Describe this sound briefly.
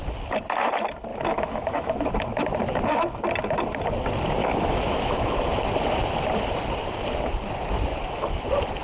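Wind buffeting the microphone of a camera on a moving sailboat, gusty and uneven with a few brief lulls. Water rushes along the hull, and indistinct crew voices and scattered knocks and clicks come from the deck.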